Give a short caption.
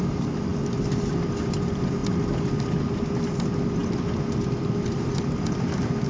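Steady cabin noise inside an Airbus A330-300 taxiing, its wing-mounted jet engines running at taxi power: a low, even rumble with a constant hum.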